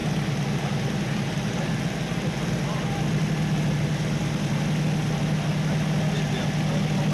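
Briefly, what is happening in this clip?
An engine idling steadily, a low even drone.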